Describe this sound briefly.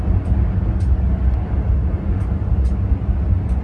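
Search-and-rescue helicopter hovering: a steady low rumble.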